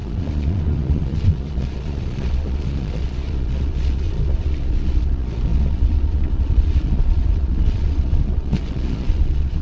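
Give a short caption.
Heavy rain pattering on a van's roof, heard from inside the van as it drives, over a steady deep rumble of road and engine noise.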